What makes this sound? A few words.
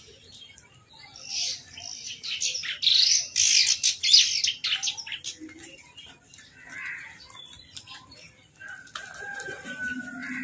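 crow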